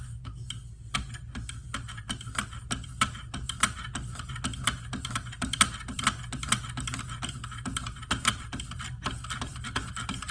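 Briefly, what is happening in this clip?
Rapid back-and-forth strokes of a hone along a knife edge on a KME guided-rod sharpener: a light scraping with many small clicks from the guide rod and hone holder.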